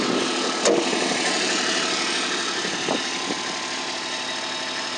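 Kubota RTV-X1100C's three-cylinder diesel engine idling steadily, with one sharp click about a second in.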